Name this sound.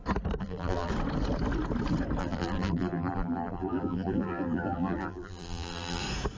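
water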